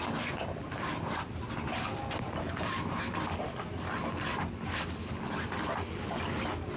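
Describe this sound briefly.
Motorised cat toy running: faint scratchy rustling of its wand moving under the nylon skirt, with a few brief faint whines.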